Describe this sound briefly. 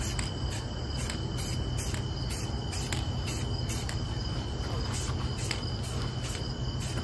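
Insects chirping in a fast, steady pulsing rhythm, with a low rumble underneath.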